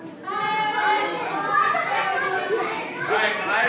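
A crowd of young children chattering and calling out at once, their voices overlapping in a large school gym, picking up about half a second in.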